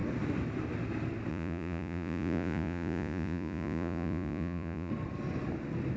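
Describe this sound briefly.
Motorcycle engines running at low road speed as several bikes ride slowly in a line, the recording bike's own engine closest.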